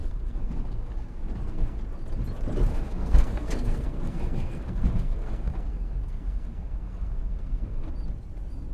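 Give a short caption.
Jeep Wrangler JK driving over a rough dirt track, heard from inside the cabin: a steady low rumble of engine and tyres with knocks and creaks from the body and suspension over the bumps.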